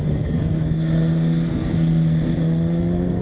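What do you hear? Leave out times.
Kawasaki ZX-6R 636's inline-four engine running at speed.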